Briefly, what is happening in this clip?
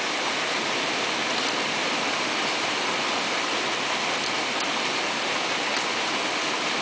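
Hailstorm.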